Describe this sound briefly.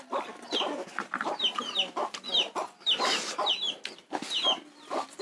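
Chickens clucking, with rapid high peeping that goes on throughout, over close sharp clicks from chewing and a spoon on a plastic bowl.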